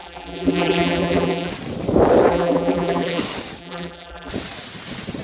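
Wind rushing over the microphone and skis hissing and scraping over packed snow while skiing downhill, swelling louder twice in the first half.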